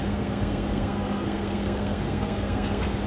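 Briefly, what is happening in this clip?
Steady low hum over even background noise.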